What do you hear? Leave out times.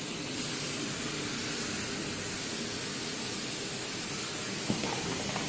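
Steady hiss of a hot air tape sealing machine's hot-air blower running.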